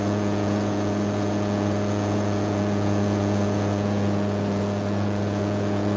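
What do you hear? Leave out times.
Titan Tornado II light aircraft's engine and propeller droning steadily in level flight, heard from inside the cockpit.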